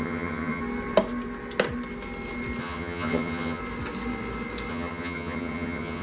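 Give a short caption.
Amzchef slow masticating juicer running: a steady motor hum as the auger crushes pieces of carrot, bell pepper and pineapple.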